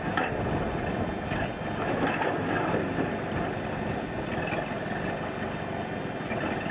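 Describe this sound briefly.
An engine running steadily throughout, with a few sharp metallic clanks scattered through it.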